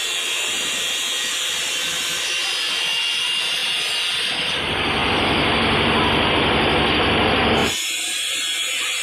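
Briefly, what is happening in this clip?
Electric tile cutter (handheld disc cutter) running with a steady high whine.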